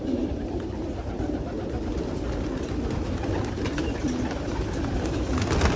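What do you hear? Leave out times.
A flock of racing pigeons cooing continuously, many birds at once, with wing flaps.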